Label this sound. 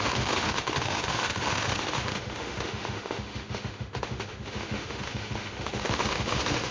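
firecrackers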